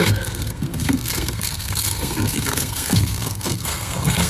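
Irregular knocks, clicks and rustling from things being handled and shifted in a small space, over a low rumble.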